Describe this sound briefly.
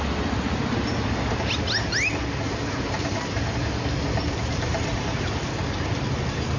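Steady low rumble of engines running.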